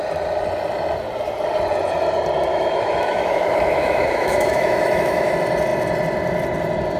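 Radio-controlled 1/14-scale tractor-trailer truck driving with a steady motor hum, getting louder about a second in as it comes toward and past the camera.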